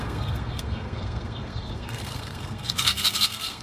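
A small hard hand-held object rattling and scraping as it is handled and shaken, in two short spells in the second half.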